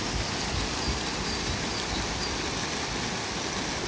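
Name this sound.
weir water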